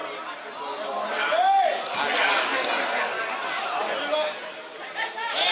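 Chatter of many overlapping voices, spectators and players talking and calling out at a small football ground, with one voice calling out louder about one and a half seconds in.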